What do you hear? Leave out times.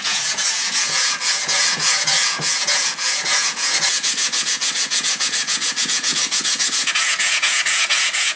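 Millers Falls hammer's steel head being wet-sanded by hand with sandpaper on a rubber sanding block: fast, continuous back-and-forth rubbing strokes.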